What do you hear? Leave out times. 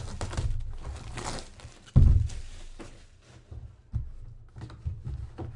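Cardboard boxes and packaging handled on a table.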